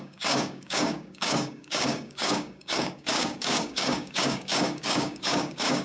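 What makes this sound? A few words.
impact driver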